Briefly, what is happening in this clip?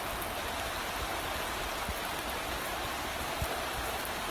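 Shallow, fast-flowing river rushing steadily.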